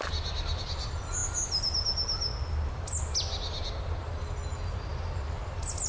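Small songbirds calling faintly in woodland: a quick high trill about one and a half seconds in and a few short falling notes later, over a low steady rumble of wind. A single footstep crunches on gravel just after the start.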